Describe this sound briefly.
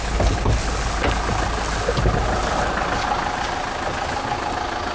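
A car door being unlatched and swung open, with several sharp clicks and knocks as a person climbs out of the car.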